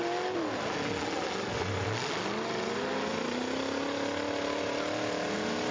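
Demolition derby truck engine revving hard under load: its pitch falls about half a second in, climbs again and holds, then drops near the end, over the steady din of other engines in the pack.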